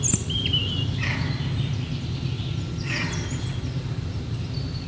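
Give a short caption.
Songbirds calling and singing in short phrases over the steady low murmur of a small river.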